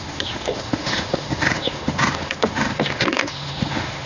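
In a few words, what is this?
horse hooves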